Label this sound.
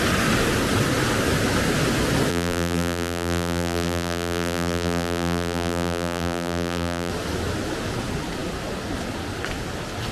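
stream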